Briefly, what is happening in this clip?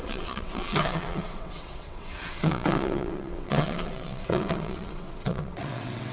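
Irregular light clicks and knocks of a plastic toy truck being handled and bumped on a hard tiled floor.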